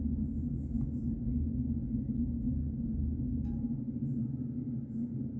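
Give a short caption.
Domestic cat purring steadily as a continuous low rumble while being scratched under the chin.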